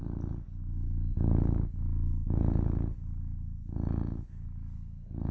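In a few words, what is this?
cat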